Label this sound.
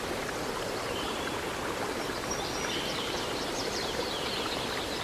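stream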